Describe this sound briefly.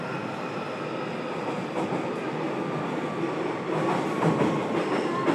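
JR Kyushu 303 series train's Toyo IGBT inverter and traction motors whining from inside the motor car, several tones falling slowly in pitch as the train slows.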